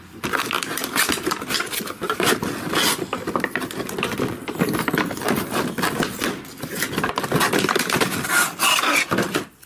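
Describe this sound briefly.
Clear plastic packaging crinkling and rustling as it is handled.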